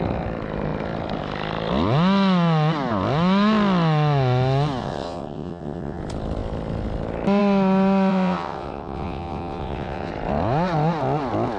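Two-stroke chainsaw running at idle and being revved: two rising-and-falling swells a couple of seconds in, a short flat burst at full throttle around eight seconds in, and a few quick blips near the end.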